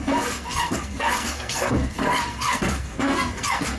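Elliptical trainer in use: a rhythmic squeak and knock about twice a second, in time with the strides, over a steady low hum.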